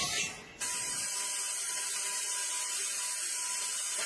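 Laser tube-cutting machine cutting a steel pipe: a brief mechanical sound, then, under a second in, a steady high hiss of the cutting head at work, with a faint steady tone under it.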